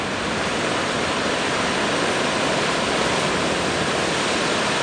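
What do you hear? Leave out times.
Steady seaside wind and water noise: gentle waves washing, with wind buffeting the microphone in low rumbles that come and go.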